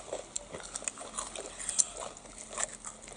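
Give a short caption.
Several people biting into and chewing crisp deep-fried wheat-flour biscuits: faint, irregular crunches and clicks.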